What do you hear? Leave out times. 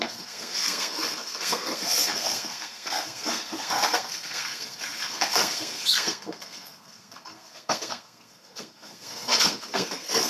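Cardboard and plastic packaging of a model airport set being handled and unpacked.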